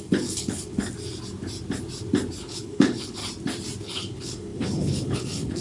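Whiteboard marker writing on a whiteboard: a quiet run of short, irregular strokes and taps as letters are written.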